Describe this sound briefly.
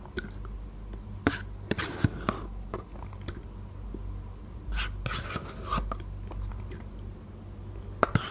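Someone eating yogurt with a metal spoon from a plastic cup.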